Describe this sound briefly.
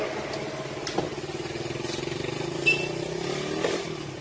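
A vehicle engine runs steadily, its pitch drifting slowly. Several sharp metallic clicks from pliers working the wire terminals sound over it.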